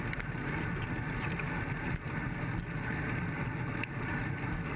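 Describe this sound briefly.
Steady rumble of wind and road vibration picked up by a handlebar-mounted camera on a bicycle riding over rough pavement, with a few sharp knocks from bumps in the road.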